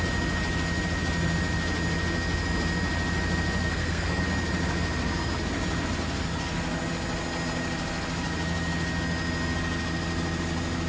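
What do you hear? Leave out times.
Steady aircraft engine drone.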